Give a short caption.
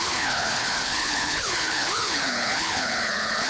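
GEPRC Cinelog 35 cinewhoop FPV drone's brushless motors and ducted propellers whining, the pitch rising and falling as the throttle changes.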